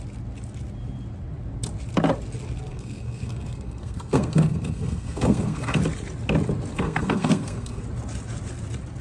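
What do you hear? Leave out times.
Bagged ice cubes rattling and crunching in a plastic ice bag and clattering into a plastic cooler.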